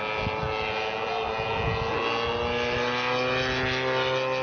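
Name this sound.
model airplane engine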